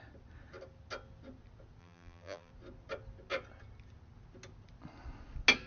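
New rear brake pads being slid and pressed into the caliper bracket: scattered light clicks and taps, then one loud sharp click near the end as the pad seats.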